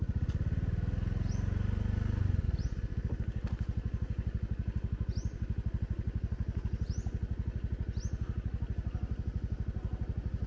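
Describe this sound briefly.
A small motorcycle engine idling with a steady, even putter.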